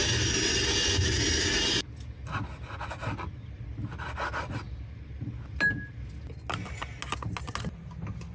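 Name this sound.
vacuum cleaner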